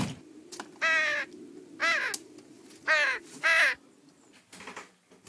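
A crow cawing five times, each caw short and about a second apart, the last two closer together. Two soft knocks follow near the end.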